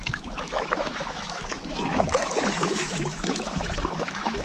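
Double-bladed kayak paddle stroking through calm water, with small splashes and water dripping and trickling off the blades.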